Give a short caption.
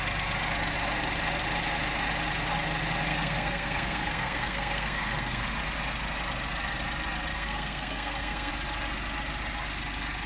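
Suzuki K6A three-cylinder turbo engine idling steadily.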